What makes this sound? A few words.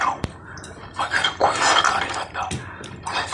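speech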